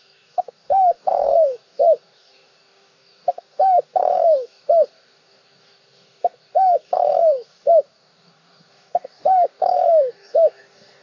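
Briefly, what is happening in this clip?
Spotted dove cooing its repeated call.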